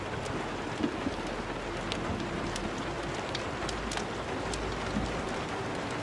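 Steady rain-like hiss with scattered crackles and pops. A low rumble swells in the middle, and a faint steady tone joins about two seconds in.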